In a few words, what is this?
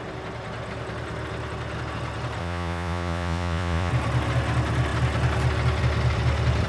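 truck engine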